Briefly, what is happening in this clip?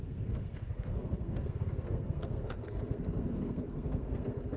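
Motor scooter riding noise: the engine running under heavy wind buffeting on the microphone, with scattered sharp clicks over a rough road surface.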